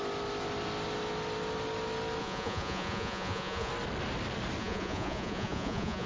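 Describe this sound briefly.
Front-engine dragster's V8 launching at full throttle, its pitch climbing steadily through the run.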